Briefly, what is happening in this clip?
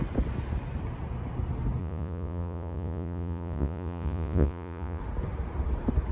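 Mercedes car driving, heard from inside: a steady low rumble of engine and road noise, with a few short knocks scattered through it.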